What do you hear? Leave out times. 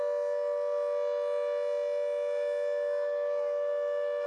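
Fire station's callout siren summoning the volunteer crew.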